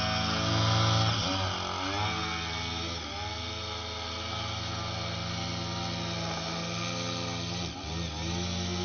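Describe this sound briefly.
Husqvarna 535LS two-stroke string trimmer running at high revs while edging along a sidewalk.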